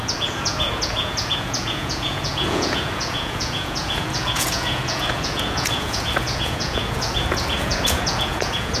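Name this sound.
chirping animal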